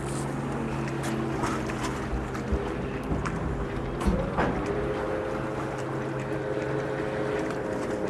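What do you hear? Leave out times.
A boat motor running at low speed with a steady hum.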